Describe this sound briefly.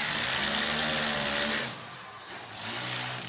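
Demolition derby cars' engines revving hard in the arena, pitch rising and falling again and again.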